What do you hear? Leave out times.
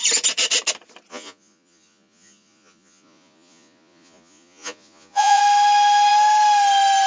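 Random orbital sander sanding a wooden frame.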